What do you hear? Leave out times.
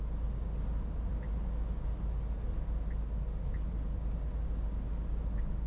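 Cab interior of a Scania S450 truck on the move: its 13-litre straight-six engine and the road give a steady low drone.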